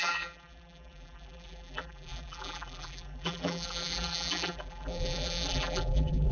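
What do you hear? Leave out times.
Homemade Rube Goldberg machine in motion.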